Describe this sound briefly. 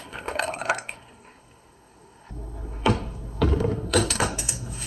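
Kitchen handling of a stainless steel saucepan.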